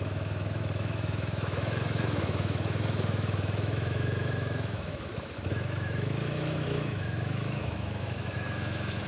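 Motorcycle engine running at low speed. The engine note drops briefly about five seconds in, then picks up again.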